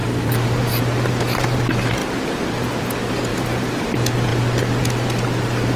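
Workbench handling sounds as the ignition module wiring is connected on a Husqvarna 240 chainsaw: small ticks and two sharp clicks about two seconds apart. A steady low hum runs underneath.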